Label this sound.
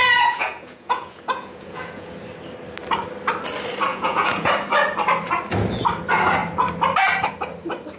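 chicken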